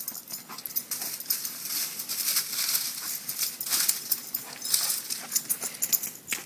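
Dry leaf litter crunching and rustling in quick, irregular footfalls as a dog runs through it.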